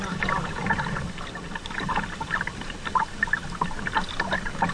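Kayak paddling: the paddle blades dip and drip, making irregular small splashes and trickles of water, over a steady low rumble.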